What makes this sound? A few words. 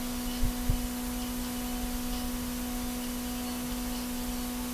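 hum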